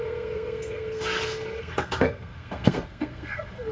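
Phone ringback tone of an outgoing call, heard over speakerphone: one steady ring about two seconds long that then stops. It is followed by a brief hiss and a few clicks and knocks.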